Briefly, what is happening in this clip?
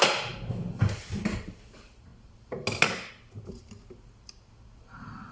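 Kitchen handling sounds: knocks and noisy clatters of utensils, a pan and bottles being moved on the counter and stove.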